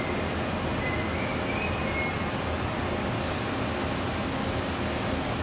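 Steady machine noise from a CNC vertical turret lathe as a spiral-flute tool on its driven spindle works a hole in a large steel ring. A faint wavering whine stops about two seconds in.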